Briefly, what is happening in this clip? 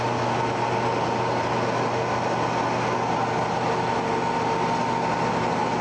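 Snack-food extrusion processing line machinery running: a steady mechanical din with a constant hum.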